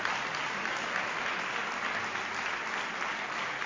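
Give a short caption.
Audience applauding, a dense steady clapping of many hands.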